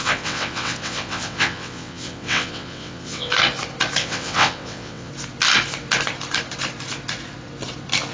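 Tarot cards being shuffled by hand, the cards slapping and sliding against each other in quick, irregular clicks, with a couple of louder slaps about three and a half and five and a half seconds in.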